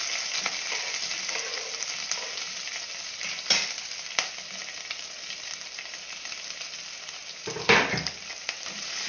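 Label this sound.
frying oil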